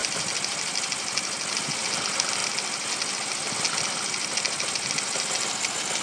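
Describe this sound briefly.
Honda C70's single-cylinder four-stroke engine idling roughly, with a few uneven low knocks mixed into the steady running.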